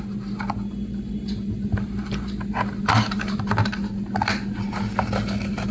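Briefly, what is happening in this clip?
Toy-car blister pack being cut open with a utility knife and the plastic blister pried off the cardboard card: scattered sharp clicks, scrapes and crinkles of plastic and card. A steady low hum runs underneath.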